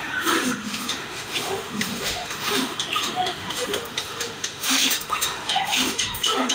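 Hand-milking a cow into a steel bucket: repeated short squirts of milk hitting the pail, about two a second.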